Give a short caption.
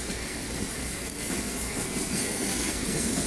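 Train running along the line, heard from on board: a steady rumble with repeated short clacks of the wheels over the rail joints.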